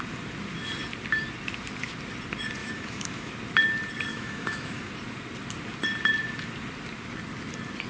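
Domestic cat chewing pieces of deer bone, faint crunching and small clicks, with three short ringing clinks against a ceramic bowl about one, three and a half and six seconds in.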